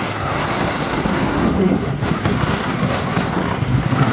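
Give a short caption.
Wind rushing over the microphone of a camera carried by a downhill skier, mixed with the hiss and scrape of skis on packed, tracked snow.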